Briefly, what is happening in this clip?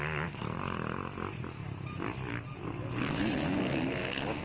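Off-road dirt bike engine revving, its pitch rising and falling as the rider works the throttle and shifts on a dirt cross-country track.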